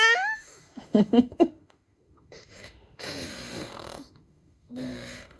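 A toddler vocalising: a short high squeal, a few brief babbles, then wet, buzzing raspberries blown through the lips and tongue.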